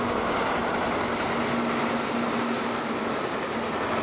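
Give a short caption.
Electric commuter train running past at speed.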